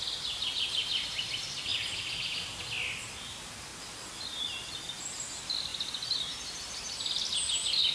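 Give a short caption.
Outdoor woodland ambience: many short small-bird chirps and calls come and go, with a few louder ones, over a steady low rumble.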